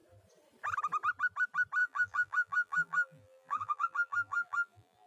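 Zebra dove (perkutut) giving a rapid staccato call: a long run of short, sharp notes that fall in pitch, at about seven a second, then after a short break a second, shorter run.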